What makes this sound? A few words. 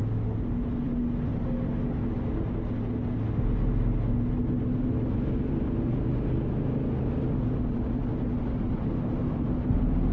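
vehicle engine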